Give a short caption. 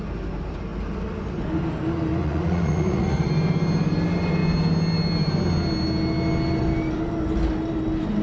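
Turbocharged diesel engine of a VDL SB200 Wright Pulsar 2 single-deck bus, heard from inside the saloon.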